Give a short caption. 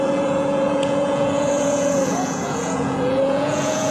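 Mitsubishi Triton pickup's engine held at high revs under heavy load as the overloaded 4x4 crawls up a slippery mud slope.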